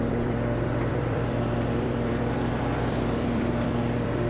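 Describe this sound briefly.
Snapper Pro commercial walk-behind mower's engine running steadily at full throttle while cutting grass, an even unbroken drone.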